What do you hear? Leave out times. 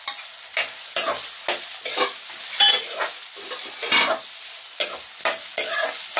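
Chopped onion, potato and capsicum being stirred in a kadhai over hot oil.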